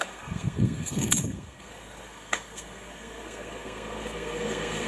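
A few sharp clicks and low knocks as a standing fan's push-button switch and wiring are handled, then a steady mechanical hum that slowly grows louder.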